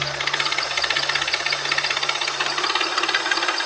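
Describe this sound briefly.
Miniature toy tractor's running sound: a steady, fast engine-like knocking.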